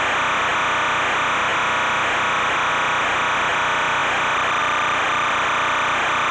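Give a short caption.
A steady hiss with no change in level and almost no low end, the static of the survey video's audio track.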